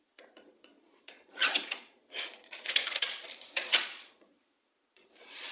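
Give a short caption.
Scattered soft clicks and metallic clinks with handling noise.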